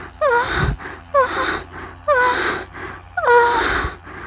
Sound effects > Human sounds and actions
Using a new toy with my vibrator
Trying out a new "monster" dildo I got, 5/5 stars! Sorry about the vibrator noise.